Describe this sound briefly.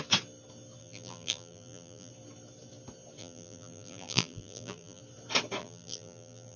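Cooked crab shell being cracked and picked apart with fingers and teeth: irregular sharp clicks and cracks, a few at a time.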